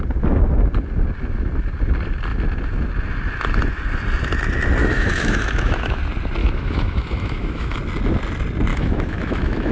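Wind buffeting the microphone, with the rolling rumble of roller-skate wheels on rough concrete that swells and fades as the skater passes close about halfway through.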